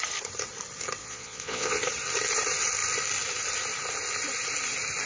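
Beef chunks sizzling as they sear in a hot cast-iron pot: a steady, high frying hiss, with a few light clicks in the first half.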